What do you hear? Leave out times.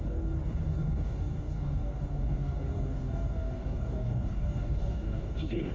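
Dubai Metro train heard from inside the carriage: a steady low rumble with a faint motor whine that slowly falls in pitch as the train slows into a station.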